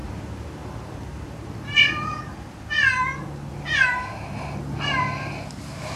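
A domestic cat meowing four times, about a second apart, each call dipping in pitch at its end. These are the cries of a cat left alone, which the owners worry may be a sign of separation anxiety.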